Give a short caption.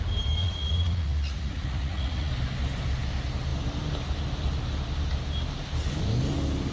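Off-road 4x4 engines running and revving up and down as the vehicles ford a muddy stream, with a steady wash of water and splashing.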